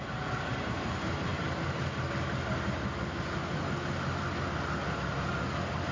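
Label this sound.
diesel locomotive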